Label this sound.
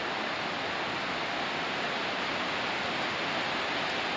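tent stake hammering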